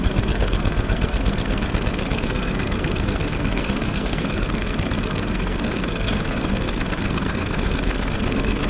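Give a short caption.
Fiber laser marker (JPT MOPA 50 W) engraving a photo into metal: a steady, very fast buzzing from the scanning head and the crackle of metal being burnt away, over a steady low hum.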